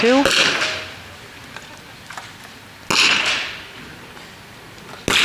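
.22 rimfire target rifles firing single shots in an indoor range hall: four sharp cracks. Two come in quick succession at the start, one about two and a half seconds in and one near the end, each trailing off in a short echo.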